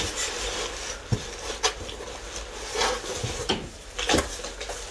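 Soft items being stuffed into a cardboard box: hands and slippers rustling and bumping against the cardboard, with several short, light knocks spread through.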